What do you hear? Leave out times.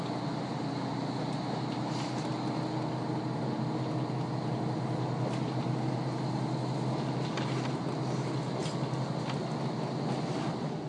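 Train carriage pulling away from a station and gathering speed, heard from inside: a steady running and motor sound that grows gradually louder as the train speeds up.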